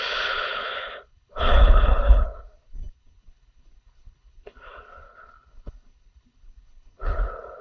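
Human breathing: four separate loud breaths, a few seconds apart. The second is the loudest and has a low rumble under it.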